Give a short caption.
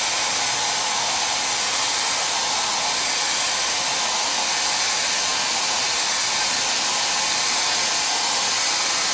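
Handheld hair dryer blowing steadily, drying a fresh coat of water-based leather dye.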